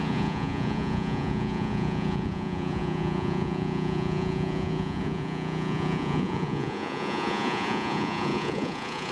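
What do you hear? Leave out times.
Engine of an EGN EG360 stand-on tracked mini skid steer running as the machine is driven.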